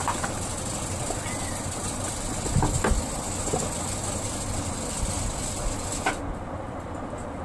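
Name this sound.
pliers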